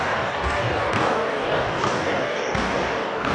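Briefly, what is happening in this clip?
Basketballs bouncing on a hardwood gym floor amid the steady echoing noise of a busy gymnasium.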